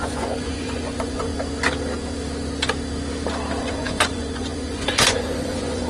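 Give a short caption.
Steady hum of an old 486 PC with a few sharp clicks of keyboard keys as a drive command is typed.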